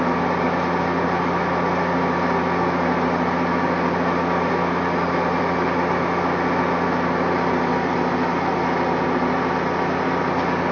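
CNC milling machine running steadily, its spindle turning a long twist drill that feeds into a solid acrylic rod. It makes an even hum with several steady tones and does not change as the drill starts cutting and plastic chips spiral out.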